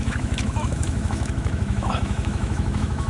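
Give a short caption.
A steady low motor-like drone, with small scattered splashes and clicks of water as bamboo plunge baskets are moved through shallow pond water by people wading.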